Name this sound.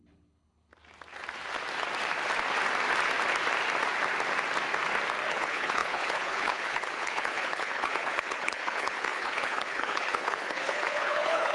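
audience applause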